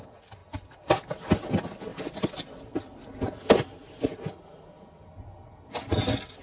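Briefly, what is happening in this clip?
Cardboard boxes of spray paint cans being handled and shifted.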